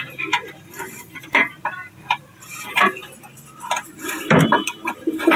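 A few faint, irregular clicks and knocks against a quiet background, the loudest and deepest about two-thirds of the way through.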